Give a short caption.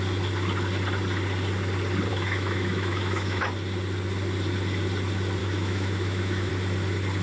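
Borewell drilling rig's engine running steadily while muddy groundwater gushes and splashes out of the borehole, the sign that the bore has struck water.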